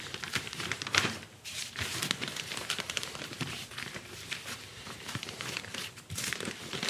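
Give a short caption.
Clear plastic sheet crinkling and rustling irregularly as gloved hands fold it over a damp, binder-mixed pyrotechnic powder and press down on it.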